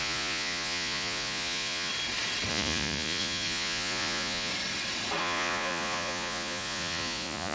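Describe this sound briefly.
Steady noise of steel pipe-mill machinery.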